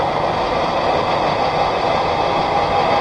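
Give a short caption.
HO-scale model train running along the track: a steady whirring hum of the locomotive motor and the cars' wheels rolling on the rails.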